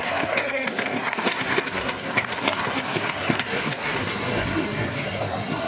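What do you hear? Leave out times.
Live indoor basketball: a ball bouncing on the hardwood court amid players' calls and spectators' voices, echoing in a large sports hall.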